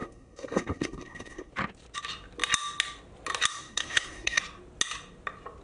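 Metal spoon scraping and knocking against the inside of a glass blender jar, with a series of sharp clinks, several of which ring briefly, as thick sweet potato purée is scraped out into a bowl.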